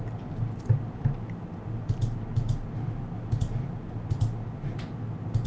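Computer mouse clicked about half a dozen times at uneven intervals, each click a quick pair of ticks, over a low steady hum.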